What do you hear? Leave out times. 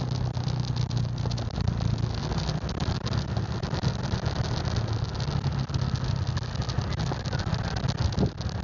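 Motorcycle engine running while riding through road traffic, under a steady rush of wind on the microphone; the engine hum shifts in pitch as the speed changes.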